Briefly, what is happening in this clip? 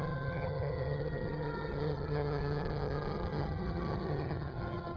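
Fire engine siren that has just wound up and now slowly winds down in pitch, over the steady low rumble of the truck's engine, heard from inside the cab.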